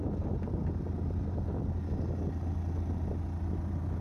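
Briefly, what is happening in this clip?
Fishing boat's engine running with a steady low hum, mixed with the rushing of a strong wind.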